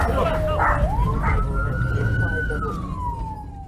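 Police siren wailing: one slow cycle that falls, rises and falls again, fading out near the end, with a few short bursts of sound over it in the first two seconds and a low rumble beneath.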